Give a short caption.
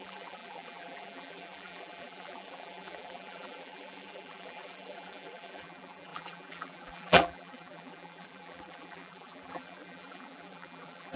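Steady outdoor background hiss with a high, steady buzzing tone.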